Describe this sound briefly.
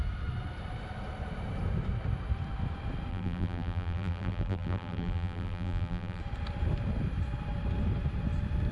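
Electric skateboard motor whining as the board rides.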